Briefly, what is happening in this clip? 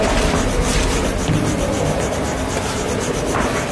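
Coloured pencil scratching on paper as a drawing is coloured in.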